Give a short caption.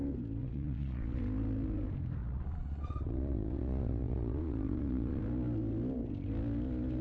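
Enduro dirt bike engine under hard riding, its pitch rising and falling as the throttle is opened and rolled off, with several brief drops in revs. Heard from the rider's helmet.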